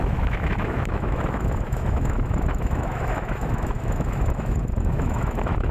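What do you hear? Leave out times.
Typhoon winds blowing hard, with a steady rush of noise and a constant low rumble of wind buffeting the microphone.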